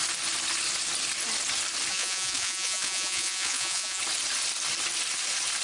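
Flour-and-starch-coated boneless chicken pieces deep-frying in hot oil in a wok during the first fry: a steady sizzle with fine crackling.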